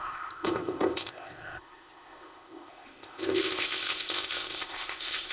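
Slit green chillies and whole spices going into hot ghee in a large aluminium pot: a few sharp clicks in the first second or so, then from about three and a half seconds in, the ghee sizzling steadily with fine crackles.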